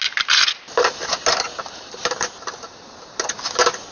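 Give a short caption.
Workshop work on chipboard panels: taps, clicks and scrapes of handling and marking the pieces.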